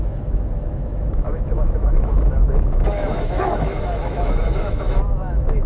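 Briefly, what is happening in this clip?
Car cabin noise while driving slowly over a rough, potholed road: a steady low rumble of engine and tyres, with frequent small knocks and rattles from the car jolting over the broken surface.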